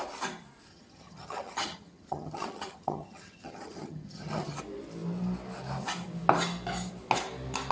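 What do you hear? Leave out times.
Chinese cleaver slicing pork tenderloin into thin strips on a wooden chopping board: runs of quick knife strokes against the board, with short pauses between runs.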